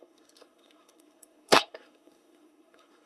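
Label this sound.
shrink-wrap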